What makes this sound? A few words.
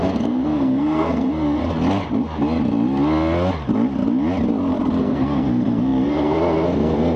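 motorcycle engine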